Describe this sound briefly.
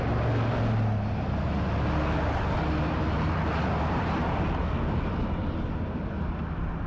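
Heavy diesel trucks and cars passing on a highway: a low engine drone and tyre noise that swell and ease as each vehicle goes by.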